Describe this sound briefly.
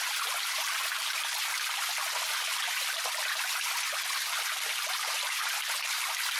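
A thin jet of water from a stone statue fountain splashing steadily into a pond: a continuous trickle and patter of small drops.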